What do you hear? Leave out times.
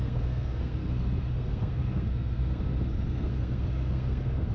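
A BMW touring motorcycle's engine running steadily at cruising speed, with wind rushing over the microphone.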